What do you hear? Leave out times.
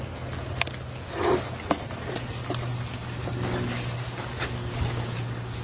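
Black soldier flies buzzing in flight inside a screened enclosure.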